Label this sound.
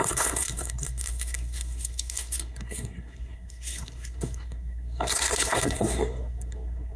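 plastic wrapper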